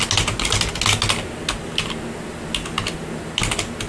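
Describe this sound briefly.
Typing on a computer keyboard.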